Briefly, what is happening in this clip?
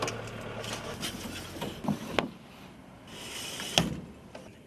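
Scattered metallic clicks and clunks of ground crew working on an AH-64 Apache's Hydra 70 rocket pod, over a low steady hum.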